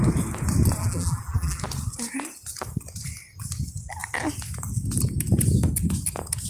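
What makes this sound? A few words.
footsteps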